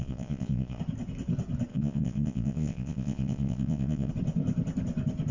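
A steel mezzotint rocker, held in a weighted pole, rocking across a copper plate: its toothed edge makes a fast, even rattle of tiny clicks as it walks forward, graining the plate.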